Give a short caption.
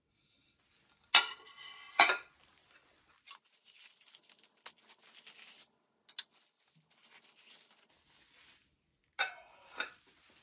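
Tableware and packaging being handled: a couple of ringing clinks of dishes, another later and a sharp knock.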